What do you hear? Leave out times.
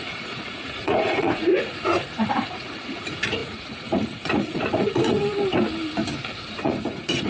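Fried chicken pieces stirred in a sizzling wok of capsicum and onion masala: a steady sizzle with repeated scrapes and clacks of the spatula against the pan.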